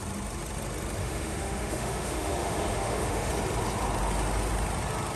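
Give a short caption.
A 2017 Honda City's 1.5-litre four-cylinder petrol engine idling, heard close up in the open engine bay, running smoothly and steadily.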